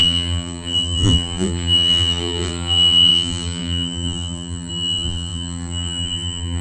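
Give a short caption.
Heavy-load AGV's warning sounder giving a steady high-pitched tone as it travels, over a low rumble, with a few faint knocks.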